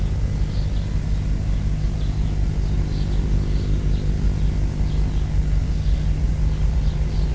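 Steady hiss and low hum, with faint short high chirps scattered throughout.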